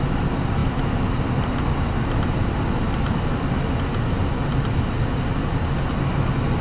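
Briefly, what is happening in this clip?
Steady in-cabin noise of the 2013 Audi A6's 2.0-litre turbocharged four-cylinder idling in Park, with the ventilation fan blowing.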